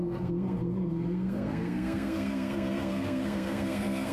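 Car engine held at high revs, its pitch climbing about one and a half seconds in and then holding steady, with a rising hiss of tires spinning and squealing on pavement in a burnout.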